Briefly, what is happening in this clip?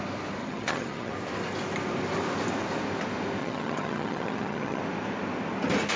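CZ purlin roll-forming machine running, its forming rolls working steel strip with a steady mechanical hum.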